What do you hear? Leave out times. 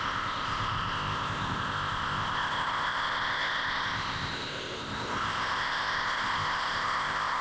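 Cheap electric polisher with a sponge buffing pad running steadily while polishing a yellowed acrylic sheet.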